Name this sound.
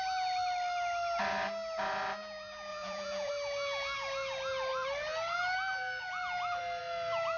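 fire engine siren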